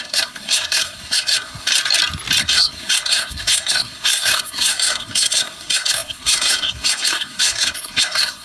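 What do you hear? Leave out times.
Village hand pump being worked.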